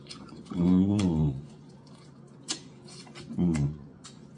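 A person eating fried chicken necks close to the microphone: wet lip smacks and chewing clicks throughout. There is a voiced 'mmm' of enjoyment about a second in and a shorter one near the end.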